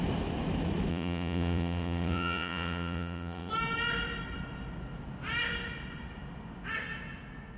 Na Košince, Liben, pedestrian passage
passage under the railroad
9 May, 14:11